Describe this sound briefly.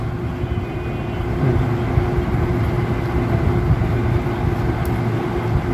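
A few sharp clicks of small metal parts as a fuser heat roller's gear, bearing and bracket are handled and fitted, over a steady mechanical hum.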